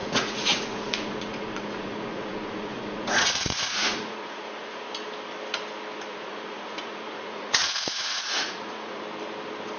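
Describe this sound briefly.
Light clanks of steel being handled.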